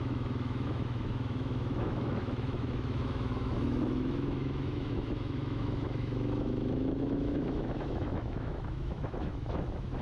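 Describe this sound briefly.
Motorcycle engine running at low road speed, heard from the rider's seat: a steady low drone that wavers a little as the throttle changes.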